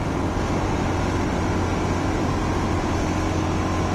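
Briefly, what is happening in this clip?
Suzuki DR-Z400 supermoto's single-cylinder four-stroke engine running at road speed under heavy wind noise on the helmet microphone.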